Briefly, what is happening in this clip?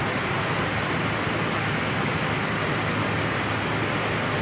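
Argon (TIG) welding arc on a mild-steel pipe, hissing steadily with a low electrical hum under it as filler wire is fed into the weld.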